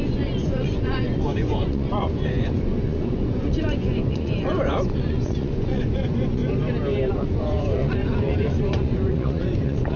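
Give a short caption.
Steady low rumble of an airliner cabin, engine and airflow noise, with people's voices chatting over it.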